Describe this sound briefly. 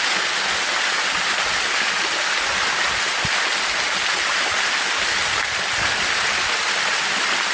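Small mountain waterfall pouring down a rock face into a pool.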